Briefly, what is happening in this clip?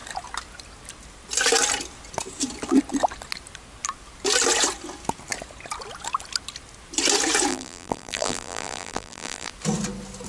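Water being scooped and poured at a hole in lake ice.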